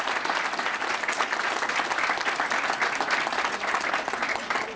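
Audience applauding, a dense steady round of clapping that begins to taper off near the end.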